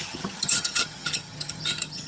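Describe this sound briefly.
Light metallic clicks and clinks of a hex key and steel bolts against a chainsaw's aluminium cylinder and crankcase as the cylinder is fitted and bolted down, scattered and irregular.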